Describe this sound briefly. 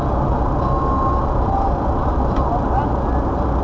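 Steady road and engine noise inside a car's cabin, cruising at highway speed.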